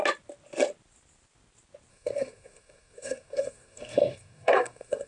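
Plastic pop tube fidget toy being stretched and bent, its ribbed sections giving a scatter of short clicks and pops, with one louder pop about two-thirds of the way through.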